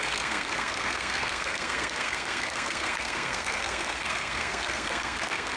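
A large crowd of schoolchildren and adults applauding, steady, sustained clapping of many hands.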